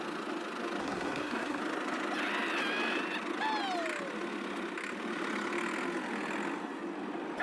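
Small motor running steadily, with a few short gliding chirps about two and a half to three and a half seconds in.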